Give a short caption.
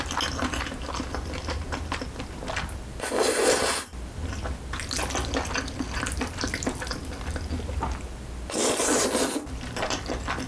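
Close-miked eating: wet chewing and mouth clicks on jjajangmyeon noodles in black bean sauce.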